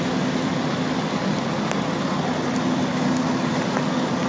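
Steady rumble of vehicle engines and road traffic with a low hum, and one sharp click about two seconds in.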